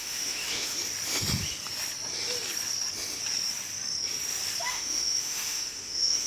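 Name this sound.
insects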